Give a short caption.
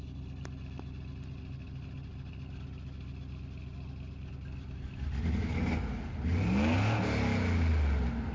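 Early Ford Bronco engine running at a low steady idle.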